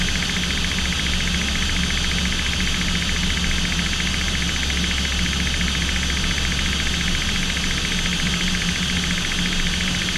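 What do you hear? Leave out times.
Steady, loud drone of an aircraft's engines heard from inside the cockpit in flight, a constant mix of engine tones and rushing noise with no change in pitch.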